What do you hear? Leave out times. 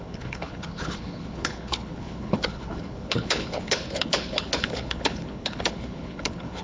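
Hand-squeezed dispensing gun clicking as its trigger is worked, driving Equi-Pak pour-in pad material from a two-part cartridge through a mixing tip into a horse's hoof.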